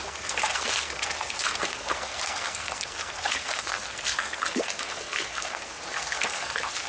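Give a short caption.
Small shallow stream trickling over mud and stones. Many short, sharp splashes and knocks are scattered through it.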